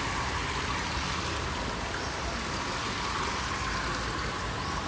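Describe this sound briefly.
Garden ambience.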